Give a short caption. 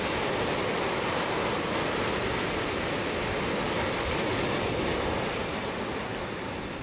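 Ocean surf.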